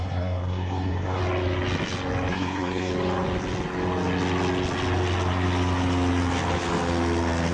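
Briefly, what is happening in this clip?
Single-engine Cessna propeller plane flying past at go-around power, a steady engine drone.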